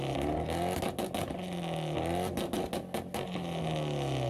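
Mitsubishi Lancer's engine being revved twice through a large aftermarket exhaust, the pitch climbing and falling back each time, with a rapid run of sharp pops near the top of each rev.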